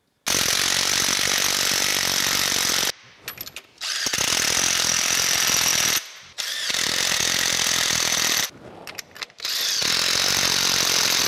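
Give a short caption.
Cordless impact gun running up the bolts that mount a gear shaft's bearings under a metal planer bed.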